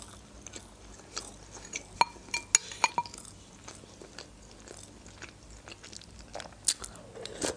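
Close-up chewing of flaky puff pastry, with wet mouth clicks and soft crunching. About two to three seconds in come a few sharper clicks with a short ring, as a metal spoon goes into the ceramic bowl.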